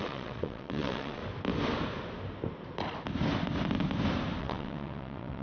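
Aerial fireworks going off in quick succession: sharp bangs, each trailed by a rolling echo, with a fast cluster of bangs about two and a half to three and a half seconds in.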